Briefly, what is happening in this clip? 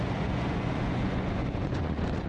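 Motorcycle riding at road speed.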